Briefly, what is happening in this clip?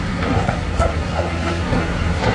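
Heavy excavator's diesel engine running steadily under load, with irregular crunching and clattering of concrete and debris as a building is demolished.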